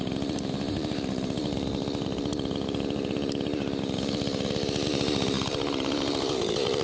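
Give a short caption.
Two-stroke chainsaw running at high revs throughout, its pitch wavering slightly.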